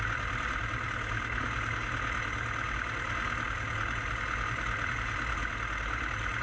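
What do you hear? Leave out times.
Engine of a Pou-du-Ciel (Flying Flea) light aircraft running steadily at a constant speed, loud and close on the airframe-mounted camera.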